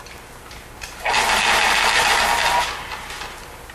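A short burst of scratchy, whirring noise starting just over a second in, lasting about a second and a half, then fading away.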